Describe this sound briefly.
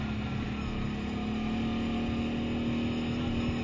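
Quad bike (ATV) engine running steadily under way, heard from the machine itself with low wind rumble.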